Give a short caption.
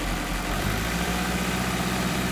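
Toyota 2KD-FTV 2.5 litre four-cylinder turbo diesel running and being revved.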